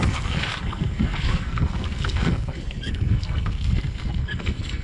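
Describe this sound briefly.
Wind buffeting the microphone over choppy water lapping against a kayak.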